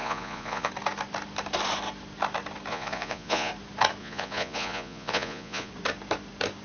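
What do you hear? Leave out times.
Scissors snipping through cardstock: a string of short, irregular cuts with a couple of brief pauses.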